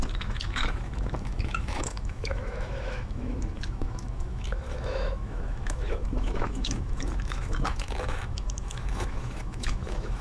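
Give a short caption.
Close-miked eating of sea snails in chili oil: chewing, biting and sucking of the snail meat, with many small sharp clicks and smacks throughout.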